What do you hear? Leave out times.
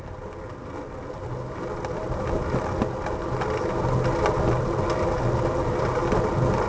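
Wind and road rumble on a camera mounted low on a moving bicycle, with frequent small rattles and knocks from riding over the paving.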